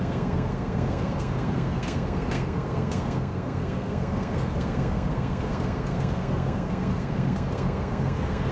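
Steady low drone of a ship's engine and hull, heard from inside the wheelhouse, with a few sharp ticks scattered through it.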